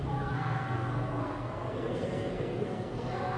Field recording in Navab bath house. A part of my project in the sonic explorers project.
استان تهران, ایران, 10 October 2019, 15:00